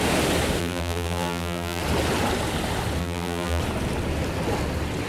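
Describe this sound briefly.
Atlantic surf breaking on a sand-and-pebble beach.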